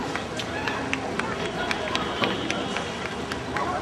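Scattered sharp clicks and knocks, several a second, over distant voices.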